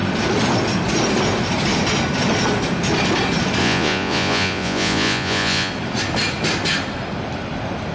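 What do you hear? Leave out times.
Freight container train rolling past, its wagon wheels clattering over the rail joints in a quick run of clicks.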